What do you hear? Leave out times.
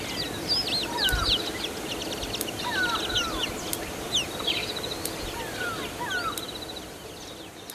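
Dawn chorus of many birds chirping and calling at once, with rapid short chirps and scattered falling whistles, over a faint steady background.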